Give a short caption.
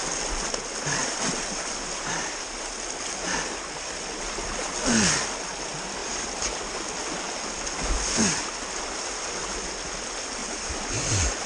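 A small river rushing steadily.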